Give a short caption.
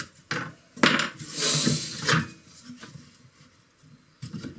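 Hand saw cutting a thin strip of 6 mm plywood in spells of quick back-and-forth strokes.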